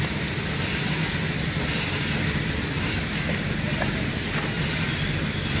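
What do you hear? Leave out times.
Steady low outdoor rumble.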